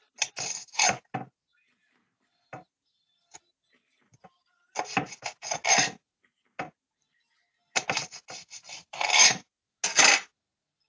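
Kitchen knife chopping garnish (chives and red chili) on a cutting board: three runs of quick, rapid strokes with short pauses between.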